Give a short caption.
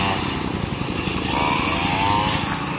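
Road traffic: vehicles passing one after another, their sound swelling and fading, with a few sharp clicks along the way.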